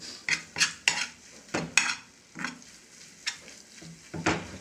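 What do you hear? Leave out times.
A spatula scraping and knocking against a frying pan as tuna with onions is stirred and turned over the heat, in irregular clusters of quick scrapes and clicks with short pauses between. A faint sizzle from the frying food runs underneath.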